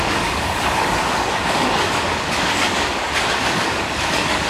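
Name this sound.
train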